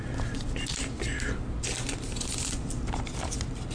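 Light crinkling and rustling of plastic and foil packaging, with a sharp click about a second in and a few small ticks later, as trading cards and clear plastic toploaders are handled.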